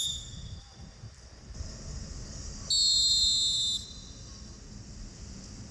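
Referee's whistle blown twice: a short blast at the start, then a louder, steady blast of about a second near the middle, over low outdoor background noise.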